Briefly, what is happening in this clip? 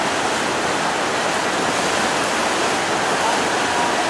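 Steady rushing of the flooded Mississippi River, churning with broken ice.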